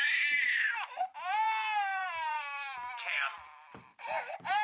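Baby crying: short wails at first, then one long wail from about a second in that slowly falls in pitch and fades, then more short, rising-and-falling wails near the end.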